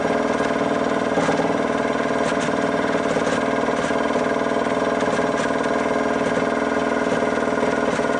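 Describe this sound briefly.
Cordless drill spinning a 50cc single-cylinder two-stroke engine over through a drill-starter coupling on the crankshaft: a steady, even whine with the engine turning over but not catching, which the builder puts down to low compression, possibly from a head that isn't sealing.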